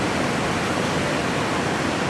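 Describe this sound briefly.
Ocean surf: large waves breaking and washing in a steady, unbroken roar of noise.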